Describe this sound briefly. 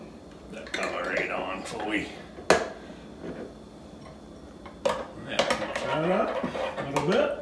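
Metal spoon stirring melted garlic butter in a glass bowl.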